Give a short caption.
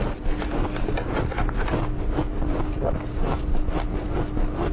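Frozen shaved ice crunching, bitten and chewed and crumbled in a gloved hand: many sharp, crackling crunches in close succession. A faint steady hum runs underneath.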